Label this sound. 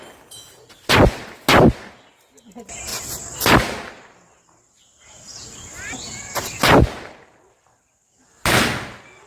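firecracker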